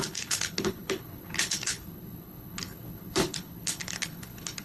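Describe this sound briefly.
A 3x3 Rubik's speedcube being turned one-handed: bursts of quick plastic clicks and clacks with short pauses between them.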